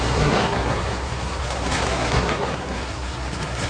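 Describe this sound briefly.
Ocean surf.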